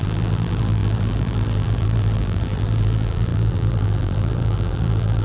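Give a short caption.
Single-engine light aircraft's piston engine and propeller droning steadily, heard from inside the cockpit.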